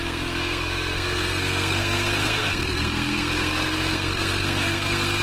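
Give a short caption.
X19 super pocket bike's small engine running while riding.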